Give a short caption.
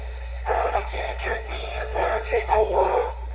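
A voice received over a 2-metre amateur radio transceiver's speaker: thin, narrow-band speech in several phrases with short pauses, over a steady low hum. It is a station answering a simplex-net call.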